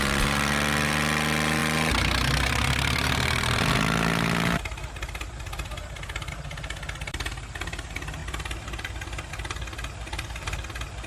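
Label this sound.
tractor engine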